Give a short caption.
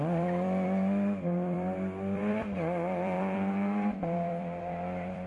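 Citroën Saxo rally car's four-cylinder engine revving hard and climbing and dropping in pitch with each gear change, with some tyre squeal.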